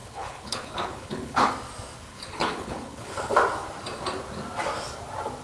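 Metal spanner clicking and clinking against a chrome threaded fitting as the fitting is tightened into a wall outlet: a handful of sharp, irregular clicks, roughly one a second.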